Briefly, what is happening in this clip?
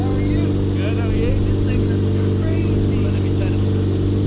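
Lamborghini Murciélago V12 engine revving as the car pulls in, its pitch rising and falling.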